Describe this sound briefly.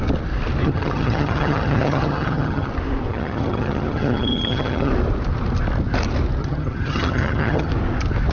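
Mountain bike ridden along a dirt trail: wind rushing over the microphone and tyres rolling on loose ground, with frequent knocks and rattles from the bike over bumps.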